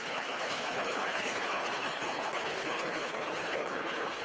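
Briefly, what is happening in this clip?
Loud, steady jet noise from an F/A-18 Hornet's twin turbofan engines as the fighter flies past and climbs away.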